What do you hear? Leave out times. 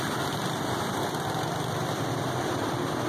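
Steady rush of floodwater flowing through a street, mixed with the engines of vehicles wading through it.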